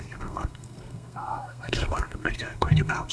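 A man whispering close into a microphone, with small sharp clicks between the words.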